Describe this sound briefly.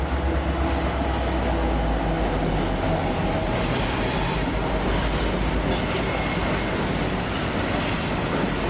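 Diesel locomotives of an empty grain train passing at low speed, their engines giving a deep rumble, with a high wheel squeal gliding slowly down in pitch.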